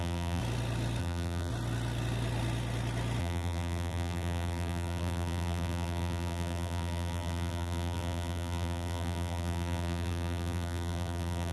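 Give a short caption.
Freshly overhauled Volvo D7E inline six-cylinder diesel engine of a wheel loader idling steadily.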